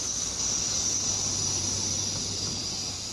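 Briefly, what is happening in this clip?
Red electric multiple unit running along the tracks.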